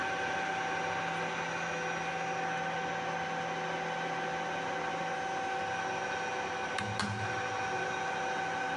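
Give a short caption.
Colchester Triumph 2500 centre lathe running under power with a steady whine from its drive.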